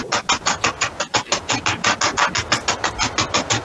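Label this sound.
felting needle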